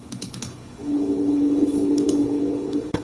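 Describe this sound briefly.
A few faint clicks from working a computer or device's controls.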